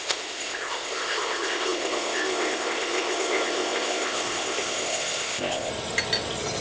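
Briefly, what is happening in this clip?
A few sharp clinks of steel kingpins knocking together as they are handled.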